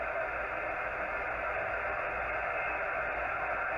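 Yaesu FT-847 HF transceiver receiving on the 40-metre band at 7.272 MHz, putting out a steady hiss of band noise and static through its narrow voice filter. This is the open channel in a gap between transmissions, with no station talking.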